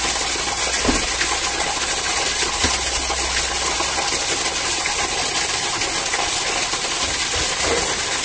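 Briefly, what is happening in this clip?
Steady rushing, hissing noise like running water, with a few faint knocks.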